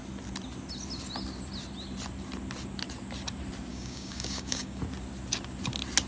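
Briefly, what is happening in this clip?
Sheets of drawing paper and a plastic album sleeve being handled.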